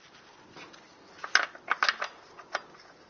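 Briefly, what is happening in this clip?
Lug bolts being threaded by hand into an alloy wheel's hub: faint, scattered metallic clicks and rattles, with a few louder runs of clicking.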